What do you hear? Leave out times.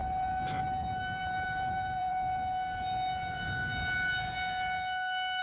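Outdoor tornado warning siren sounding one steady, held tone over a low rumble, signalling a tornado warning in effect.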